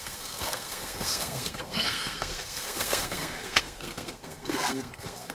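Short irregular rustling and scraping noises, like clothing or a bag being handled, with faint voices near the end.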